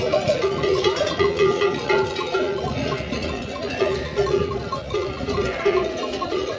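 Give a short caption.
Bells worn by a grazing flock of sheep clanking steadily, many ringing at once and overlapping.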